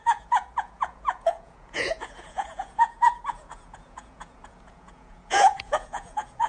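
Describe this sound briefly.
A person laughing hard in long runs of rapid, pitched laughs, broken by a few sharp gasping bursts.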